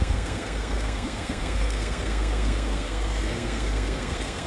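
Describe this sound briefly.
A stream or river flowing steadily, an even rush of water.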